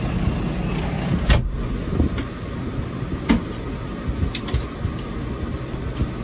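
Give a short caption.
Tractor engine running steadily, heard from inside the cab. A few sharp clicks and knocks come over it.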